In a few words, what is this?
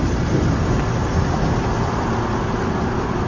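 truck engine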